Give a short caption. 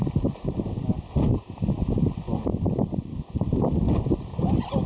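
Wind buffeting the camera's microphone, a loud, low, uneven noise that surges and drops in quick gusts.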